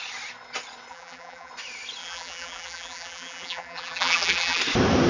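A small power tool, likely a power ratchet, whining at a high pitch that wavers up and down while the rocker-shaft brackets of an Iveco Cursor 13 cylinder head are unbolted. From about four and a half seconds in, a louder, rougher rattling noise starts suddenly.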